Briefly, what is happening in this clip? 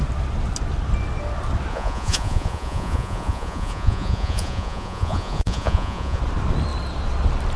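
Wind buffeting the microphone outdoors, a low, uneven rumble that goes on throughout, with a few faint clicks.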